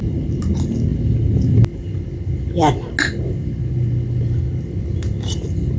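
A person eating a forkful of cellophane noodles, with soft chewing and slurping and a few faint clicks. A single sharp click a little past three seconds in is the loudest sound.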